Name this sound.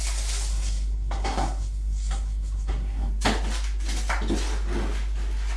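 potting compost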